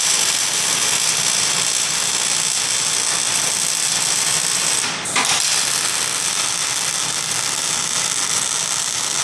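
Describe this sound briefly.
Wire-feed (MIG) welder arc running steadily while tack-welding a square-tubing frame.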